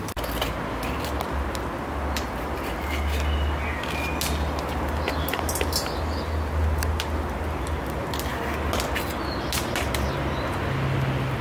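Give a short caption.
Outdoor ambience: birds chirping faintly now and then over a low steady rumble, with scattered sharp clicks and knocks throughout.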